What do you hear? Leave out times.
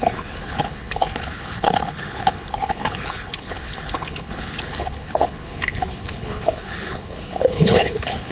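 Chocolate Labrador chewing and crunching on something, a steady run of short wet clicks and crunches, with a few short clucks from a hen pecking close by.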